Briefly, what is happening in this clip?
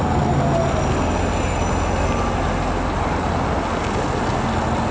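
Street traffic with a large engine running steadily, a low hum throughout.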